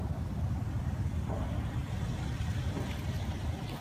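Outdoor ambience: a low, uneven rumble throughout, with a faint click near the end.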